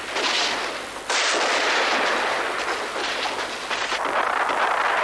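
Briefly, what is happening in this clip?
Battle sound of gunfire and explosions: a continuous noisy din.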